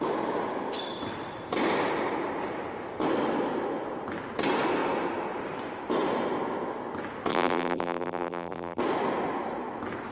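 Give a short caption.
Tennis ball hit back and forth in a groundstroke rally.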